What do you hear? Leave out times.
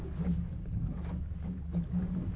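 Outboard motor running steadily at slow trolling speed, a low hum under wind and water splash.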